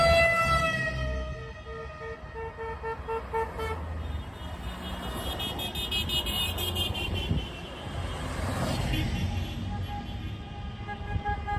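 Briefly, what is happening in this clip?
Car horns honking from a line of passing vehicles, over their engines.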